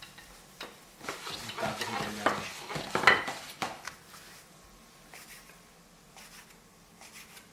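Wooden rolling pin rolling over pasta dough on a wooden pastry board, with rubbing and sharp wood-on-wood knocks for a few seconds. Then a few faint taps as a knife cuts the dough on the board.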